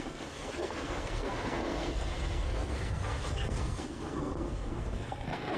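Skis or a board sliding fast over packed snow: a steady scraping rumble, with wind buffeting the microphone.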